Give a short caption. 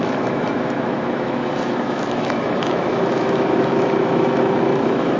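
KAMAZ 54901 truck's diesel engine idling steadily, an even hum with a strong steady tone.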